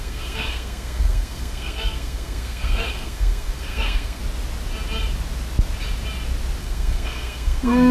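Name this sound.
metal detector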